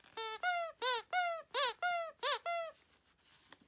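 Squeaker inside a Sharper Image plush game-controller dog toy, squeezed by hand: about eight quick, loud squeaks in a row, each bending up and down in pitch.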